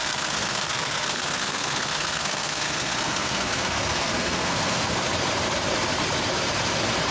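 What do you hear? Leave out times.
Soudronic FBB 400 can body welder line running in production: a loud, steady, dense mechanical clatter of the bodymaker with its conveyor carrying welded can bodies to the curing oven.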